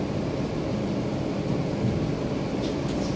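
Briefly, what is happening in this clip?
R160B Siemens subway car getting under way and running along the track, heard from inside: a steady rumble of wheels and motors.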